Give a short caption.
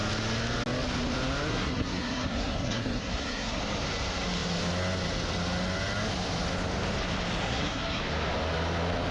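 Rotax kart's 125cc two-stroke single-cylinder engine heard from on board.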